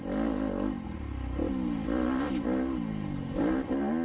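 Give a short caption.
Enduro dirt bike engine heard close up from the rider's helmet camera, revving up and down repeatedly as the throttle is worked over rough quarry track and steep climbs.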